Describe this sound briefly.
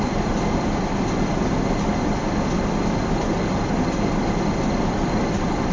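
City bus diesel engine of a Mercedes O405N idling steadily while the bus stands, heard from the driver's cab.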